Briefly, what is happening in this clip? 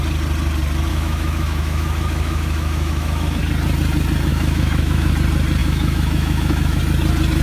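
MerCruiser 3.0 four-cylinder sterndrive engine idling steadily.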